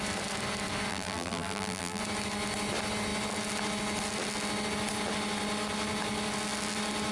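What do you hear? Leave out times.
Drone's motors and propellers whining steadily, heard from the drone's own onboard camera.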